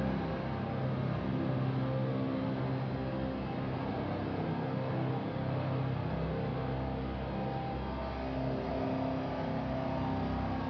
Venedig, Italien - Venice Biennale - Australian Pavillion
At the Venice Biennale 2022 inside the Australian Pavillion - the sound of a a live performed guitar drone. The work DESASTRES is an experimental noise project that synchronises sound with image. The work takes the form of a durational solo performance as installation. Marco Fusinato will be performing during the opening hours of the Biennale – a total of two hundred days. Fusinato will perform live in the Pavilion using an electric guitar as a signal generator into mass amplification to improvise slabs of noise, saturated feedback, and discordant intensities that trigger a deluge of images onto a freestanding floor-to-ceiling LED wall.
international ambiences
soundscapes and art enviroments
Veneto, Italia